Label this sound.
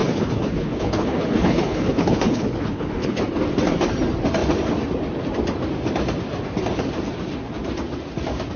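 rumbling noise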